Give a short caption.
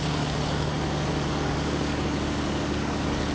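Vehicle engine running at a steady pitch.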